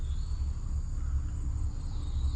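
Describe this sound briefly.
Insects trilling steadily in riverside vegetation, with a few short chirps, over a low rumble.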